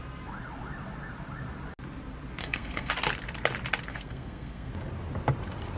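A burst of light clicks and clatter about three seconds in, with one more click later, over a low steady hum. A faint rising and falling wail sounds in the first second or so.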